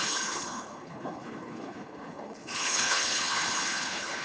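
Nishitetsu 5000 series electric train pulling slowly into the platform under braking, with two bursts of high hissing brake noise: a short one at the start and a longer one from about two and a half seconds in, over a low running rumble.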